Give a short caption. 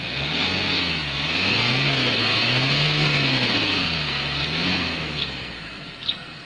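Van engine of an ambulance stuck in snow, revved up and down again and again as it tries to drive out, with its rear wheels spinning.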